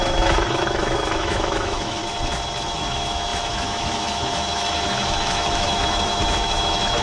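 Hanatsuka stainless rotary pump and its electric drive motor running with a steady whine, pumping water; the water can be heard pouring from the outlet pipe into the tank.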